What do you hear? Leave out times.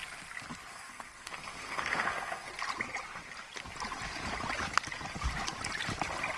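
Water splashing and swishing as a small children's boat is paddled with plastic oars.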